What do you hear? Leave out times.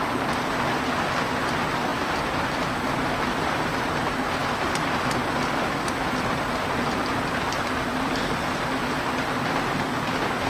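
Steady shop background noise, an even hiss with a faint low hum, like ventilation or machine fans running.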